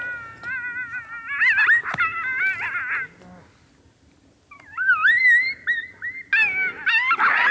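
Several coyotes howling and yipping together, their voices wavering and overlapping, in two bouts with a quiet break of about a second and a half in the middle; the second bout builds to the loudest part near the end.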